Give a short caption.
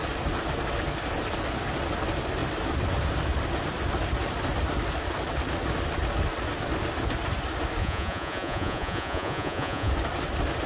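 Steady rushing and splashing of a small waterfall pouring down a rock face, an even noise without breaks.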